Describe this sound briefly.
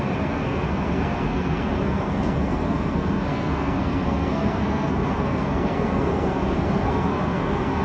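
Electric metro train accelerating, heard from inside the car.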